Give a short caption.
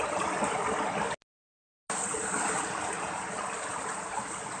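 Small rocky stream splashing and gurgling over boulders in little cascades, a steady rush of water.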